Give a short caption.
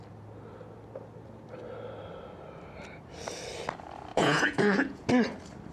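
A man coughing hard on bong smoke: a breathy rasp.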